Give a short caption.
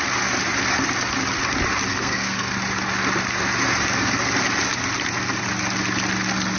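Highbanker sluice box running.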